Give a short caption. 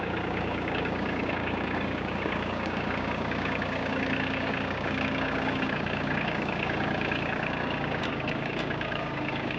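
Compact tractor's diesel engine running steadily while its front loader lifts a log onto a sawmill bed.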